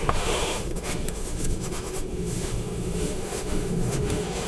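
Pencil sketching on paper: repeated scratchy graphite strokes as a head's proportions are blocked in, over a steady low hum.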